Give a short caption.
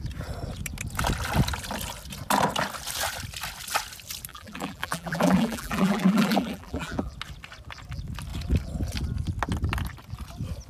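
Hands scooping freshwater snails out of wet mud and shallow water: squelching, splashing and the clack of shells.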